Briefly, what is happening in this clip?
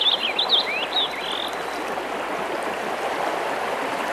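Small waterfall splashing down a rock ledge onto boulders: a steady rushing that fades in from silence and grows gradually louder.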